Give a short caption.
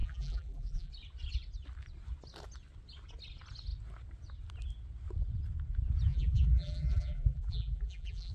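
Outdoor farmyard ambience: livestock bleating now and then among high bird chirps.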